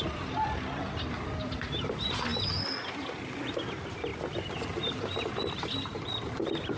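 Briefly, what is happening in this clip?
A group of ducklings peeping continuously in short, high, repeated calls, with quick tapping as they peck feed off a hard plastic surface.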